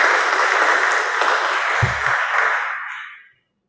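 A congregation applauding, a dense clatter of many hands clapping that fades away about three and a half seconds in. A short low thump sounds about two seconds in.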